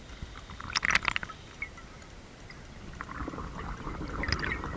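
Scuba regulator exhaust bubbles heard underwater: a short crackling burst of bubbles about a second in, then a longer stretch of bubbling from about three seconds in.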